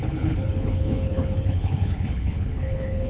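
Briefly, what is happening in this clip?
Long freight train of open coal wagons rolling past, a steady heavy rumble with wheels clacking over the rails.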